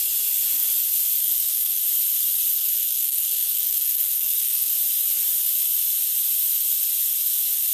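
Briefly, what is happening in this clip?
Kiwa 510 Colt vertical machining center powered up with its table and spindle head moving: a loud, steady hiss.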